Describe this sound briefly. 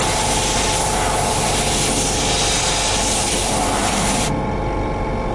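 Airbrush hissing as it sprays dark green camouflage paint onto a scale model tank, over a steady low hum.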